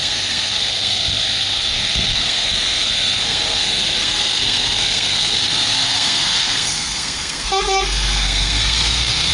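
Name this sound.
truck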